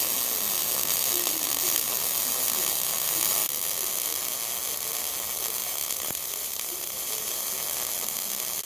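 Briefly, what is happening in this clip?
Welding arc giving one continuous, steady hiss as a silicon bronze bead is run along a sheet-metal seam.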